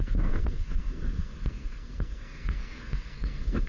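Scattered light clicks and knocks at uneven spacing, with low thumps underneath: handling noise.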